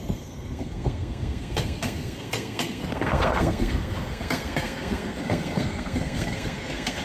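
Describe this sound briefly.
Intercity passenger coaches rolling past at close range: a steady rumble of wheels on rail with an irregular run of sharp clacks as the bogies cross rail joints.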